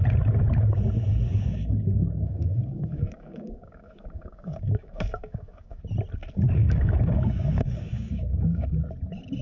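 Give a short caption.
A scuba diver breathing through a regulator underwater.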